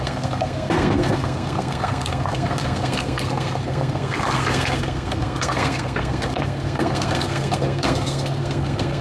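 Pot of stew bubbling on the stove over a steady low hum, with a loud clank of cookware about a second in and a sharper knock near the end.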